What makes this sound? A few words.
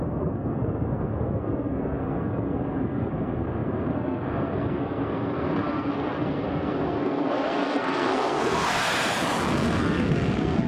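jet engine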